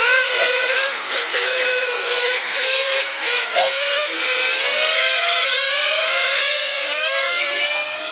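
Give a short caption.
Several radio-controlled race cars' small nitro engines screaming at high revs, their overlapping high-pitched notes constantly rising and falling as the cars accelerate and brake around the track.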